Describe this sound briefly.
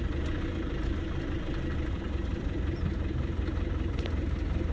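Off-road 4x4's engine running at low speed, a steady low rumble heard from the vehicle itself.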